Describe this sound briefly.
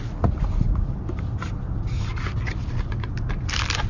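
Cardboard skincare boxes and a plastic bag being handled and shuffled, giving irregular rustles, scrapes and crinkles, with a few louder flurries, over a steady low rumble.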